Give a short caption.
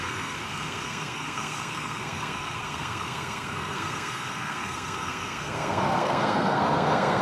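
Boeing 737-400's CFM56 turbofan engines running at low power, a steady jet rumble and hiss with a thin high whine.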